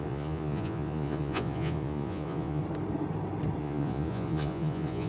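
Baseball trading cards being handled and flipped through: a scatter of small clicks and snaps, one sharper click about one and a half seconds in, over a steady low hum.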